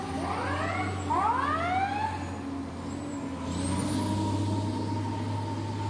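Fire truck sirens sounding in a run of quick rising yelps for about three seconds, and again near the end, over the steady low running of the rigs' diesel engines as they pull away.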